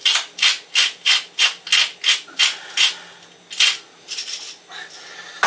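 A wooden salt mill being twisted by hand, grinding salt crystals into a mortar. It makes a run of short, regular rasping strokes, about three a second, for roughly three seconds, then a few slower turns near the end.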